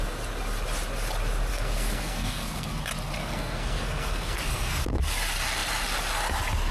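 Wind rumbling on a head-mounted camera's microphone while a squeegee scrapes over a window and its frame, with a single heavy thump about four and a half seconds in, the loudest sound.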